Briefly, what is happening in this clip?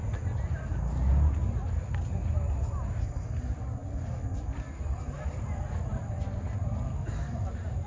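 Outdoor night ambience.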